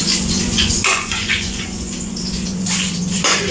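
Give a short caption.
Galunggong (round scad) frying in a pan of hot oil.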